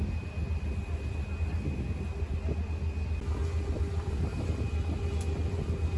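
Steady, loud low engine rumble with a thin high whine over it, and a fainter lower hum joining about halfway through.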